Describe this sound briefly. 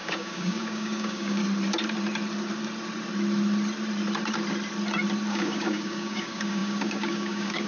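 Steady low mechanical hum.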